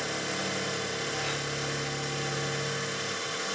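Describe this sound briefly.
CNC milling machine running as a spot drill chamfers the flutes of an aluminium knob, with flood coolant splashing over the cut.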